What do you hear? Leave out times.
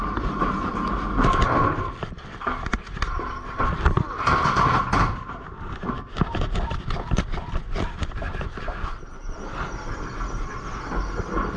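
Freight being unloaded from a tractor-trailer by hand: repeated knocks and clatter.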